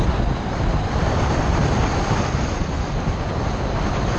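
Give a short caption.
Steady rush of a car driving at road speed, heard through a camera mounted outside on the hood: wind buffeting the microphone with a deep rumble, mixed with tyre and road noise.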